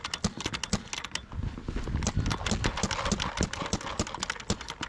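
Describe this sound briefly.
Pump paintball markers firing during a one-on-one game.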